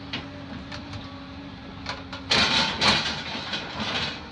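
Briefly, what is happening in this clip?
A small excavator's diesel engine runs steadily while the bucket digs into soil and roots. Loud surges of scraping and crunching come several times.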